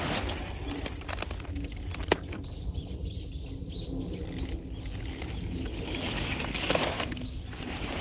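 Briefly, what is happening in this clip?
Outdoor field ambience: a steady low wind rumble on the microphone, a few brief rustling bursts spread through it, and faint bird chirps.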